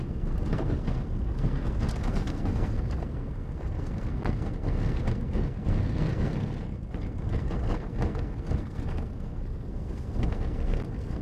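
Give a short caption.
Pickup truck on the move, heard from inside the cab: engine, tyre and wind noise.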